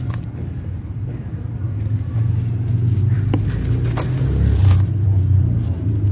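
Wet gritty sand-cement chunks squeezed and crumbled by hand in water in a metal basin, giving a few short gritty clicks and scrapes, over a steady low rumble.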